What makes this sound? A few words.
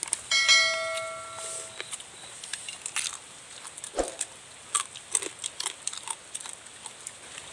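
metal bowl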